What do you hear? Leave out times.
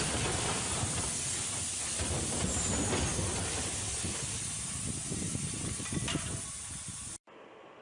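Rockslide: rocks and boulders tumbling down onto a truck, a loud continuous rushing noise with a few sharp impacts.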